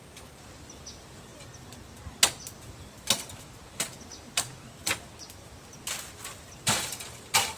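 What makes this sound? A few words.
dry bamboo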